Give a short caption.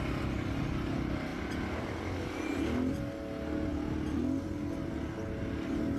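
Off-road buggy engine running as it is driven along a rough dirt track, the revs rising and falling again and again.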